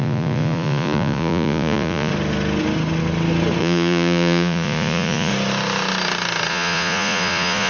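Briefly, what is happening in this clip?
Modified diesel pulling tractor working under full load on a pull.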